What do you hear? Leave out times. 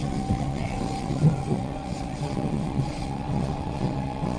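Inside a C151A metro train car running at speed: the traction motors give a steady, echoey whine whose tone rises slowly, over the rumble of the wheels and occasional clacks from the rail. There is no flat-wheel thumping.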